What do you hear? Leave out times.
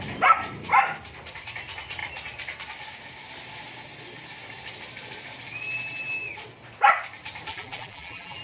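Domestic pigeons at a loft.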